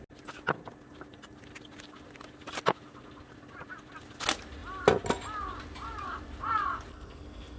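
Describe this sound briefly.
A knife knocks sharply on a wooden cutting board several times during slicing.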